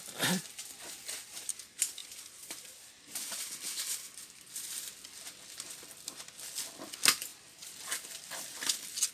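Hands working inside an open laptop base: light rustling and scattered small plastic clicks and taps from handling cables and connectors, with two sharper clicks about half a second in and about seven seconds in.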